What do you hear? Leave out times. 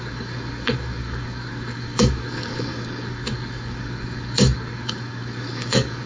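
Lock pick and tension wrench working the pin tumblers of an old all-brass Corbin padlock: small sharp metallic clicks at irregular intervals, a few of them louder, as pins are lifted and set afresh after a suspected overset pin. A faint low hum sits underneath.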